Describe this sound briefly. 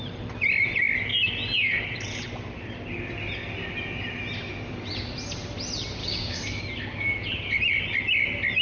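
Birds singing.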